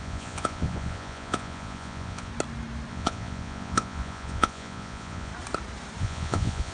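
Pickleball dink rally: paddles striking a plastic pickleball back and forth, with the ball bouncing on the court, giving a steady series of sharp pops, about one a second.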